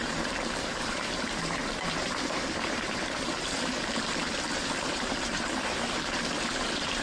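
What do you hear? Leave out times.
Fish pieces frying in hot oil in a metal wok over a wood fire: a dense, crackling sizzle.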